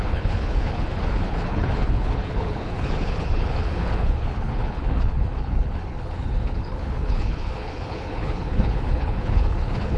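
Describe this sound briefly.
BR Class 25 diesel locomotive running slowly past at close range, its Sulzer six-cylinder diesel engine holding a steady note, with wheels clicking over the rail joints.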